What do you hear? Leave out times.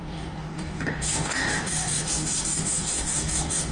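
Aluminium hydraulic gear pump housing scrubbed back and forth on sandpaper over a flat steel plate, lapping its mating face flat.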